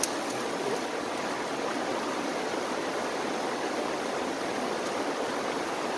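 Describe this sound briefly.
Shallow rocky stream flowing steadily over stones.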